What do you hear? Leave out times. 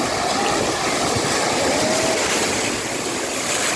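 Small shore waves breaking and washing up the beach, a steady surging wash that swells and eases, with wind buffeting the microphone.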